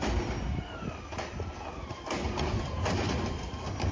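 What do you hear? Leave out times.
Autocar ACX garbage truck with an Amrep automated side-loader body, working along the curb and driving up. A steady engine rumble runs under a whine that repeatedly rises and falls in pitch.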